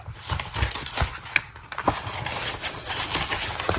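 Paper handling: a notebook insert rustling as its grid-paper pages are opened, with a string of light taps and clicks against the tabletop.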